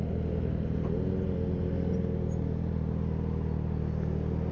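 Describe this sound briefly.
Yamaha XJ6's 600 cc inline-four engine running at low revs.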